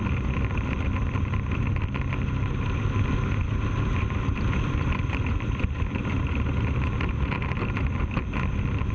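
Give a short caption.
Bandolero race car's single-cylinder Briggs & Stratton engine, heard from an onboard camera on the car, running hard at steady high revs while lapping a short oval.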